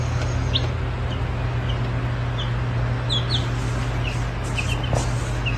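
Baby chicks peeping: a dozen or so short, high chirps scattered through, faint over a steady low hum.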